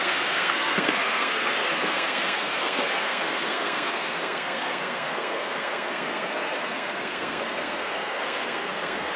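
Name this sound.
stream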